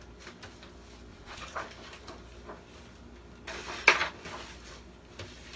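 A hardcover picture book being opened and handled, with soft rustles and light clicks as the cover and pages are turned. There is a louder rustle about one and a half seconds in and a sharper knock with a rustle of pages a little after four seconds.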